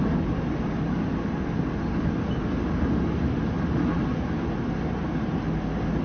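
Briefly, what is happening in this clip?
Seoul Subway Line 3 train running at speed over a river bridge, heard from inside the carriage: a steady, even rumble of wheels on track.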